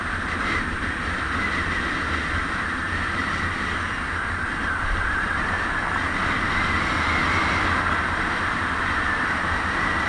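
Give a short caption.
Steady riding noise of a bicycle on a road, picked up by a bike-mounted camera: wind and road rumble under a wavering hiss.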